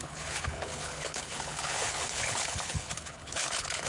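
Clear plastic packaging rustling and crinkling as it is handled, with irregular crackles that grow denser near the end.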